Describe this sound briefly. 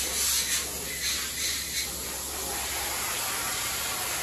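Sandblaster blasting abrasive at a sheet-metal part from a portable pressure blast pot: a steady, really loud hiss of air and grit, with a low hum underneath.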